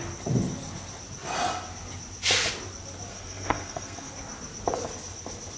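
Marker writing on a whiteboard, a few soft strokes and taps, with short breaths. Behind it a steady, high, fast-pulsing trill, like a cricket chirping.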